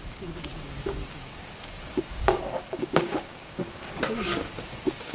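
People eating a meal: scattered crackling and handling noises of food and plates, with a few sharper knocks about two and two and a half seconds in, and brief low voices in the background.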